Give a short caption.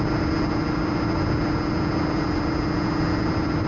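Multiplex Twinstar model plane's twin electric motors and propellers running at steady throttle, heard from the onboard camera with wind rushing over the microphone.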